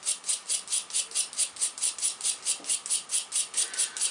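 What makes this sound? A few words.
wire brush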